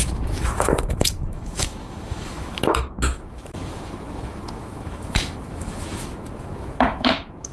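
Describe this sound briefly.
Clear slime mixed with glitter glue, folded and squeezed by hand.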